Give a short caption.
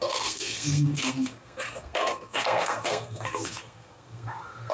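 Metal spoon scraping and clinking against a stainless steel bowl while stirring a thick, wet yogurt marinade, in quick repeated strokes.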